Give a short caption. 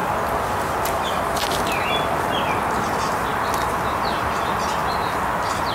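Small birds chirping now and then over a steady outdoor background hiss.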